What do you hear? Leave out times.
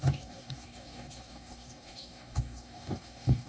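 Hand chisel cutting into a wooden board: a string of irregular short crisp clicks and snaps as the blade bites in and slices chips away, some coming in quick clusters.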